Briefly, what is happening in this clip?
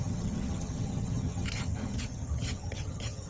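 A nail file scraping across the tips of natural fingernails in short, quick strokes, in several separate runs with pauses between them. The filing is squaring off the nail tips.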